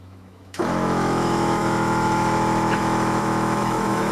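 Small portable air compressor switched on about a second in, then running steadily as it pumps air into a football's bladder to over-inflate it.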